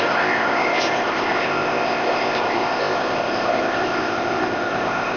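Airbus A320 turbofan engines running at taxi idle: a steady whine of several high tones over an even rushing noise.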